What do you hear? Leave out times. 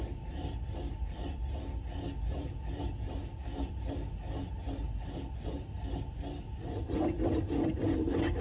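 Aluminium sheet, 1.2 mm thick, rolled back and forth between the steel wheel and anvil of a benchtop English wheel.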